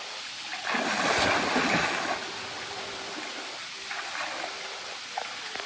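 A cast net landing on shallow water with a splash lasting about a second and a half, followed later by a few smaller splashes in the water.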